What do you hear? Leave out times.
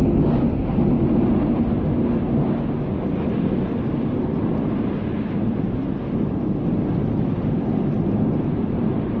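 A steady, fairly loud low rumble with no clear pitch.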